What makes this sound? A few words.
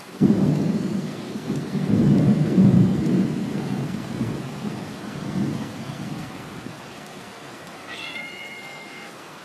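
thunderstorm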